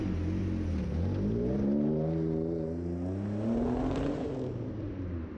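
Mitsubishi GTO twin-turbo V6 accelerating hard, the engine note climbing steadily in pitch for about three seconds, then easing off and fading near the end.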